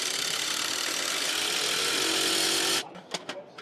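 Cordless drill running steadily for about three seconds, then stopping suddenly.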